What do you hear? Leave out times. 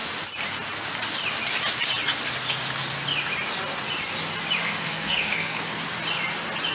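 Birds chirping.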